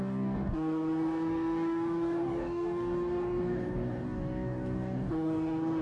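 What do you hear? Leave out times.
Porsche sports car's engine heard from inside the cabin at full throttle. It climbs in pitch through the gears.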